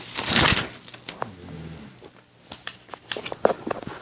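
Paper pages of a spiral-bound sketchbook being turned and handled: a loud rustle about half a second in, then scattered soft rustles and clicks, with a sharp knock near the end.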